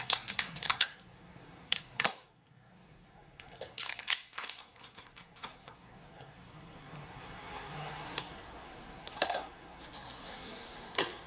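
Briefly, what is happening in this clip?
Automatic cup sealing machine for bubble-tea cups running its sealing cycle: an electric motor hum that comes and goes as the tray and heat-sealing press move, with scattered clicks and knocks from the mechanism.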